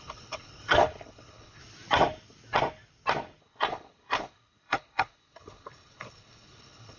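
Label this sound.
wood striking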